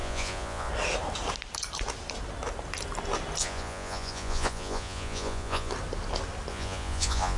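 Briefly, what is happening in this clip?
Close-miked eating sounds of rice and curry eaten by hand: chewing and biting, wet squishing of fingers kneading rice into gravy, and many scattered short clicks, over a steady low hum.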